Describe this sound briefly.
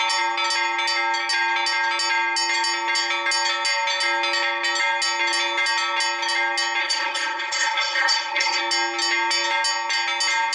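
Four church bells rung together in a Maltese festa peal (mota) called before the High Mass. The strikes are rapid and unbroken, and the bells' tones ring on beneath them.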